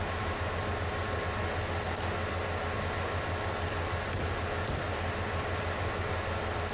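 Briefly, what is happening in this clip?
Scattered clicks of a computer mouse and keyboard, some single and some in quick pairs, over a steady hum and hiss.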